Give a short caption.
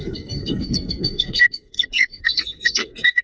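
White-tailed eagles calling on the nest.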